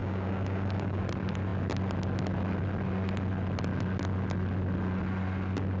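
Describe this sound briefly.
Speedboat engine running steadily at speed, a constant low hum, with many short knocks as the hull runs over choppy water.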